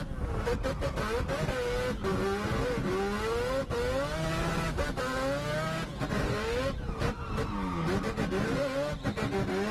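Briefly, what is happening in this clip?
Mazda rotary engine of a drift car revving hard, its pitch rising and falling steeply over and over as the throttle is worked, heard from inside the cockpit.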